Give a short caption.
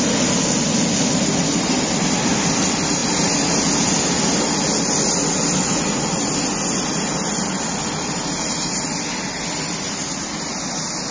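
Eurofighter Typhoon fighter jet taxiing past, its twin EJ200 turbofan engines giving a loud, steady high-pitched whine over a rushing roar.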